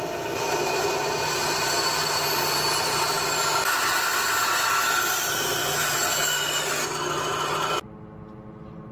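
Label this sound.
electric drill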